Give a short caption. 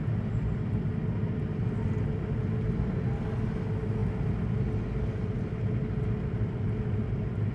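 Car driving, heard from inside the cabin: steady engine and road noise, with a thin steady tone running above it.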